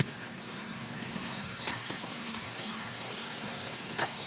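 Steady outdoor background noise with three short, sharp clicks spaced a second or two apart.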